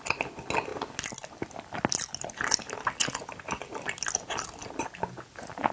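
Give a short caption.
Close-miked chewing and biting of Kororo gummy jelly: a dense, irregular run of wet smacks, squishes and little pops as the juice-filled pieces burst in the mouth.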